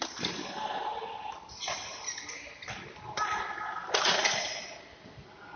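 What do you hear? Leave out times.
Badminton rally in an echoing hall.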